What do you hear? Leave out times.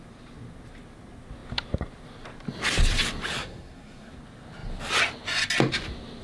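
Close handling noise at a counter: a few light clicks.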